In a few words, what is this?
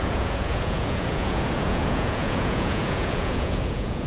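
ocean surf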